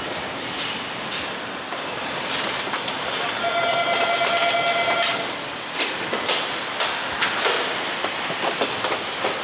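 Motorcycle assembly line noise: a steady hiss of machinery with sharp metallic clicks and clanks of tools and parts. About three and a half seconds in, a steady high tone sounds for about two seconds; after it the clanks come more often.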